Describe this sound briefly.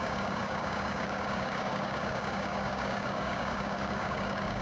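Engine-driven portable band sawmill running steadily, its band blade cutting through a large log.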